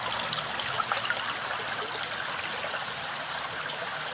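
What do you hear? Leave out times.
Shallow stream running over stones: a steady rush of water, flecked with small splashes and trickles.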